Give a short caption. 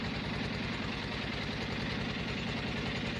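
A boat's engine running steadily and loudly at constant speed.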